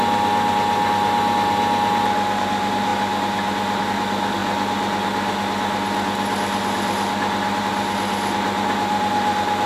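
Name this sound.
lathe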